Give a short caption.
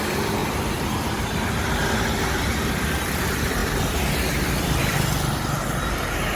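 Steady road traffic: motorbikes and cars passing on a multi-lane road, a continuous rumble of engines and tyres.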